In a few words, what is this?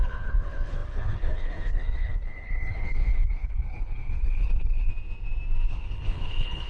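boat engine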